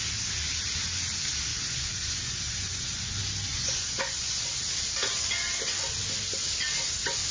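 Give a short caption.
Kroeung herb paste and leaves frying in an aluminium pot, a steady sizzling hiss with a low hum underneath. A metal ladle stirs and scrapes the pot now and then.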